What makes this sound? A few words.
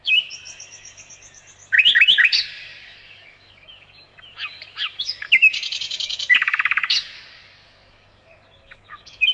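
thrush nightingale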